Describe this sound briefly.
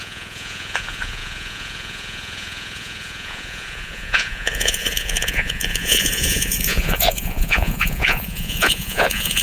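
A 3-inch gold dredge working underwater. It drones steadily while rocks and gravel clatter and knock as they are sucked into the suction nozzle and hose.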